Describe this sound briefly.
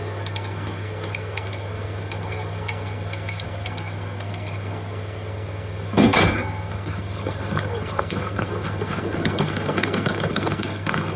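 Wire balloon whisk beating egg yolks into cake batter in a stainless steel bowl.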